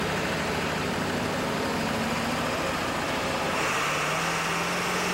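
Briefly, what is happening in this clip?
1999 Ford F-350's 7.3-litre Power Stroke V8 turbo-diesel running steadily with the truck on a chassis dynamometer for a power run.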